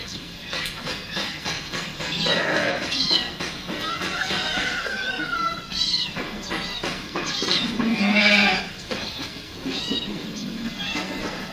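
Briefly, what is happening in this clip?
Small aviary birds chirping: runs of short, high, arching chirps, with louder, lower drawn-out animal calls mixed in.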